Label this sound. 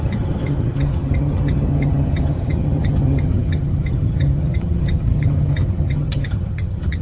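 motorhome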